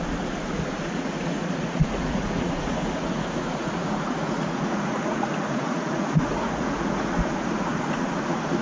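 Steady rushing of water circulating through a large aquarium's filtration and drains, with two faint soft knocks partway through.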